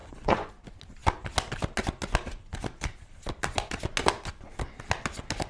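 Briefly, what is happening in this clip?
A tarot deck being shuffled by hand: a fast, irregular run of crisp card clicks and flicks.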